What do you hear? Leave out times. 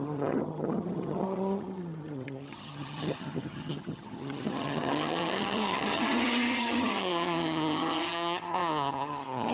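Rally cars passing one after another at full throttle, engines revving hard and climbing in pitch through the gears, with a drop at each gearshift.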